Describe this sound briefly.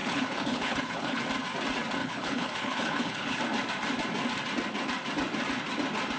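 Tamil temple band playing loudly and without a break: thavil barrel drums beaten with sticks in a fast, dense rhythm, nadaswaram pipes sounding a sustained reedy tone, and a constant metallic jingling over the top.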